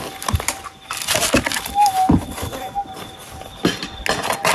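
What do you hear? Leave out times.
Fingers scraping and picking dirt and small stones out of a bedrock crevice: irregular small crunches, scrapes and clicks.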